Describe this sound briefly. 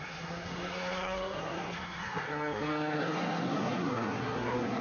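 Car engines at high revs lapping a race track, with a pitched engine note that rises and falls.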